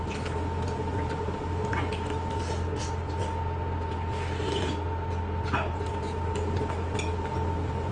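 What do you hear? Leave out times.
Eating utensils clicking and clinking against bowls and dishes as a meal is eaten, in scattered light taps, over a faint steady tone.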